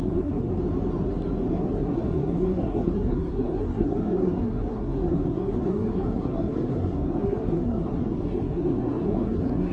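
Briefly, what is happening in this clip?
Steady cabin noise of a Boeing 737-300 taxiing, its CFM56 jet engines at low thrust, a low rumble with a steady hum.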